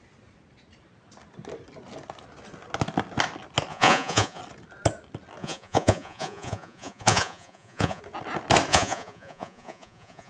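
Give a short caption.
Plastic blister packaging being opened: irregular crinkling and crackling of stiff clear plastic with sharp snaps and clicks.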